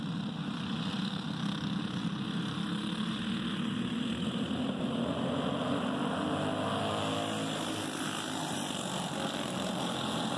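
A pack of dirt-track racing karts running their small engines as they circle the oval, the engine note shifting up and down about midway through.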